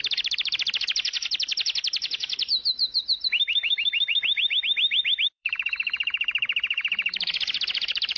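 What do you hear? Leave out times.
Domestic canary singing.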